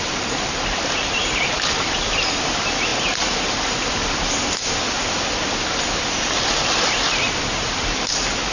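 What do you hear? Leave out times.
Forest ambience.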